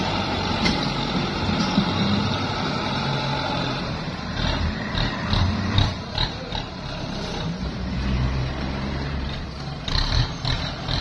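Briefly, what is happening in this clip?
Farm tractor's diesel engine running steadily as its front loader works laterite fill soil.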